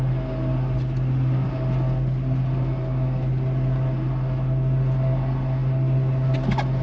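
Jeep Wrangler JK engine idling while its electric winch pulls the Jeep slowly forward through snow, a steady low drone heard from inside the cabin. A brief knock comes near the end.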